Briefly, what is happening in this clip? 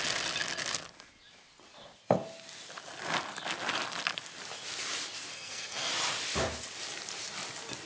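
Kitchen baking sounds.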